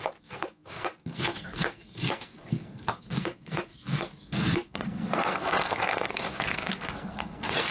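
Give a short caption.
Crisp tearing and crinkling as leaves are pulled off a head of cabbage.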